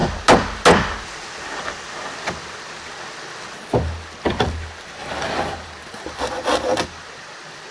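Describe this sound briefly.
Claw hammer driving a nail into a wooden board.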